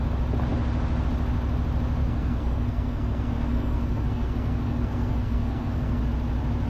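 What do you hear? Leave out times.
The engine of a 1968 International Loadstar CO-1700 cabover truck idling steadily. It was started cold on the choke and is running on a new set of spark plugs and plug wires.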